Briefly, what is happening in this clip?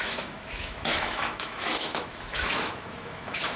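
Footsteps squelching and splashing through wet mud and puddles on a cellar floor.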